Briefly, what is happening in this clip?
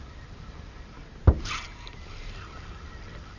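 A few scattered knocks and clicks from spinning tackle and the boat as a lure is reeled in.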